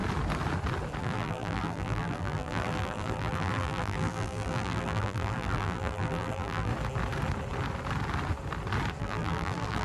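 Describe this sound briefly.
Heavy, steady wind rush on the microphone over a 600cc sport bike's engine running at highway speed.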